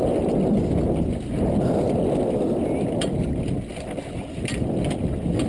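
Low rumbling wind buffeting the microphone and water sloshing against a small sailboat's hull and the jetty rocks, with a few light knocks in the second half.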